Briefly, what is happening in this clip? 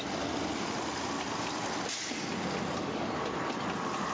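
Narrow-gauge diesel railcar of the Pinzgauer Lokalbahn passing close by, its engine running, with wheels clicking over the rail joints.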